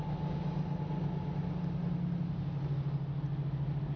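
Steady low drone of a BMW 135i's N55 turbocharged straight-six at highway cruise, heard inside the cabin over tyre and wind noise. The drone drops slightly in pitch about three seconds in.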